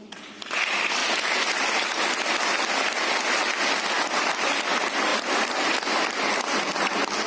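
Audience applauding, starting about half a second in after a short quiet and keeping up steadily.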